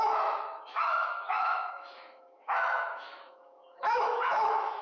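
A dog barking loudly, about six barks, several coming in pairs about half a second apart, each echoing as it fades.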